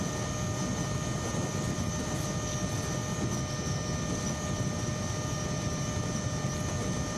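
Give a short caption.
T-Motor F80 Pro brushless motor spinning a 6040 propeller in cruise flight: a steady propeller whine over a rush of wind.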